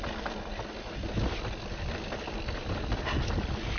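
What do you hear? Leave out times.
GT Sanction enduro mountain bike descending a rough, rocky trail: wind rushing over the chest-mounted microphone, tyres rolling over rock and dirt, and frequent knocks and rattles from the bike over bumps.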